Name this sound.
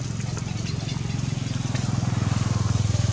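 vehicle engine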